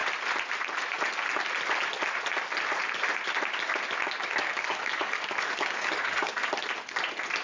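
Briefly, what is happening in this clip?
Lecture-hall audience applauding.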